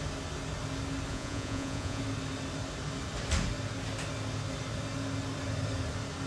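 A steady low machine hum with a sharp click about three and a half seconds in and a fainter click just after.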